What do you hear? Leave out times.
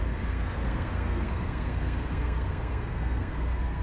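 Fishing boat's engine running steadily under way: a constant low rumble with a haze of wind and water noise.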